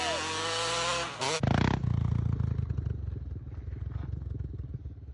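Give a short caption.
Dirt bike engines.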